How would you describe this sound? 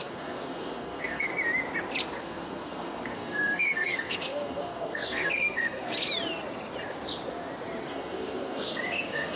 Bluetit sparrows blackbird audio
Audio from video clips recorded this morning, Thurs 29 April 2021, in South Yorkshire. Blue tit right at the start of the recording. Some breeze has got picked up by the microphone on the camera. The bluetits are nesting in our garden and I've been filming them coming and going. They often perch and sing before going into the nestbox. Sometimes it's other bluetits visiting the garden rather than just the two who are nesting.
blackbird, bluetit, field-recording, garden, sparrows